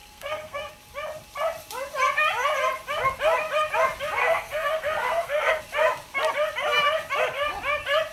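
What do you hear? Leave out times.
A pack of hunting hounds baying.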